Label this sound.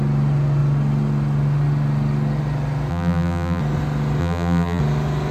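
truck engine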